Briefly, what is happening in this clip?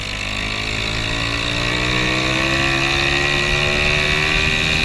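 Lambretta scooter's two-stroke single-cylinder engine under way.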